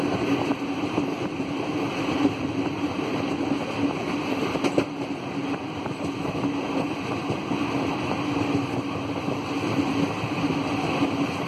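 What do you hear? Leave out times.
Passenger train running at speed, heard from inside a carriage: a steady rumble of wheels on the rails with an irregular clatter over the track.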